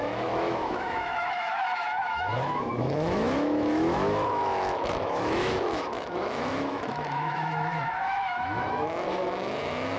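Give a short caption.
A car doing burnouts in a pit, its engine revving up and falling back over and over while the tyres spin and squeal against the pavement.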